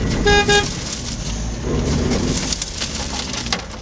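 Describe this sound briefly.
Mitsubishi L200 pickup's engine revving in two surges as its wheels spin in soft sand, failing to free the stuck truck.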